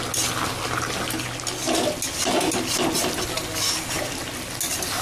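A flat metal spatula stirring chicken pieces through a thick, wet masala gravy in an aluminium kadai, with scattered scrapes and clinks against the pan that are loudest about two to three seconds in, over a low steady hum.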